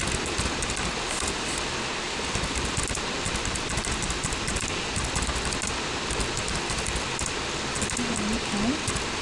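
Typing on a computer keyboard: irregular keystrokes, a few clustered quickly and others spaced out, over a low background rumble.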